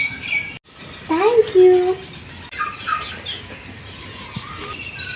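Birds chirping with short, high tweets, and a brief burst of a voice about a second in.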